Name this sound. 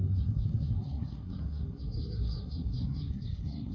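bird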